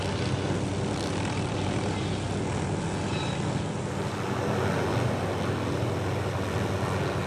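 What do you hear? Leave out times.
Helicopter running overhead with a suspended aerial saw.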